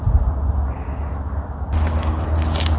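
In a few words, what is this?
cat eating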